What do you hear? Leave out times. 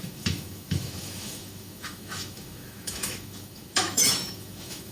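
Scattered irregular clicks and knocks over a quiet room.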